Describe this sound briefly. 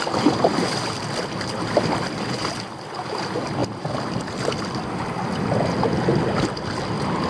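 Wind buffeting the microphone and choppy water lapping and slapping against a plastic sit-on-top kayak's hull, with frequent small irregular slaps and splashes.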